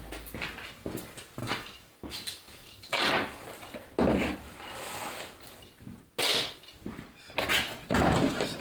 Neustadt-Süd, Köln, Deutschland - cologne, kyllstraße. metal workshop
Inside a metal workshop. The sound of steps, preparation of tools, switch on of an electric engine, the engine fan and the sound of velving and hammering metal.
soundmap nrw - social ambiences and topographic field recordings
Cologne, Germany, 30 May 2012, 12:00